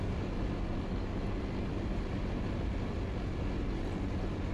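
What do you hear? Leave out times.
Steady road and wind noise from a Yamaha scooter being ridden at speed, with its engine running underneath.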